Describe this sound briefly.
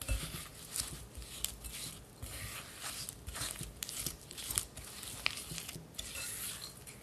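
Silicone spatula mashing and scraping soft cream cheese mixed with granulated sugar against a glass mixing bowl: irregular, gritty squishing and scraping strokes.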